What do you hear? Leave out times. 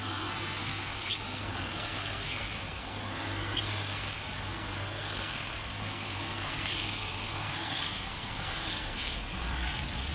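Single-disc rotary floor scrubber running steadily with a constant motor hum, its brush scrubbing through soapy foam on a wet rug.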